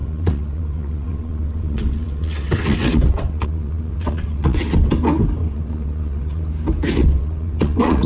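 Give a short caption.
Wall-mounted lever-action vegetable cutter pressing chunks of bell pepper through its blade grid into a stainless steel bowl.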